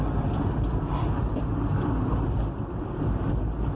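Peugeot Partner driving: steady low engine and road rumble heard inside the cabin, with wind buffeting on the microphone.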